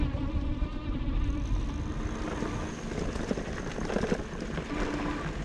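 Electric bike riding over a rocky dirt trail: a steady electric motor whine over a low rumble from the tyres and wind. Many short rattles and knocks come in from about halfway, as the bike jolts over rocks.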